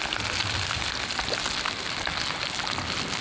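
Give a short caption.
Fish frying in hot oil in a pan, a steady sizzle with constant small crackling pops as the underside browns.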